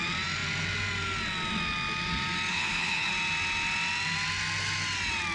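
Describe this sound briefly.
Electric deep-drop fishing reel winding in line, with the rod bent over under load. Its motor whines steadily.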